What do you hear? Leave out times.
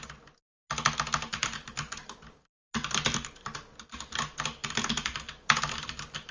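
Fast typing on a computer keyboard.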